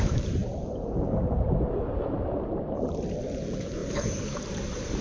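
Water-park din of rushing water and crowd noise, heavy in the low range. It goes muffled from about half a second in and clears suddenly about three seconds in.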